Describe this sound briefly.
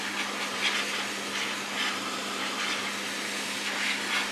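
Hot air rework station gun blowing hot air onto a slot CPU circuit board, a steady hiss of air with a low hum underneath. The board is being preheated before the cache chip is desoldered.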